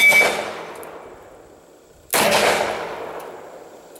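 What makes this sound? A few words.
revolver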